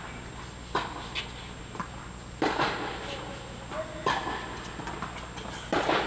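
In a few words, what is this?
tennis ball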